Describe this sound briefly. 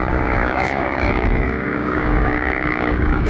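A vehicle's engine running hard while dune bashing on sand, with a continuous low rumble. Faint voices are heard under it.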